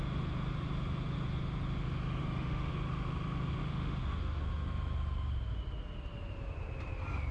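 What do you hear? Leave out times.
Suzuki Boulevard M50's V-twin engine running steadily at riding speed.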